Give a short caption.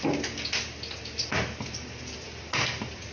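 Wet slaps and pats of oiled martabak dough being pressed and spread out by hand on a stainless steel table.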